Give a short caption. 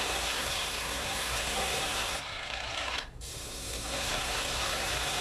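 Iwata Eclipse airbrush hissing steadily as it sprays paint, with a small motor humming underneath.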